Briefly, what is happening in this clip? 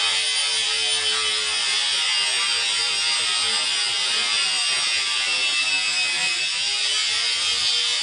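Black and Decker 550W Alligator powered lopper, a corded electric chainsaw lopper, switched on sharply and cutting through a thick tree branch.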